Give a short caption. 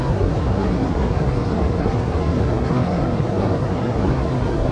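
Steady low rumbling noise with a hiss above it, unbroken and without distinct events.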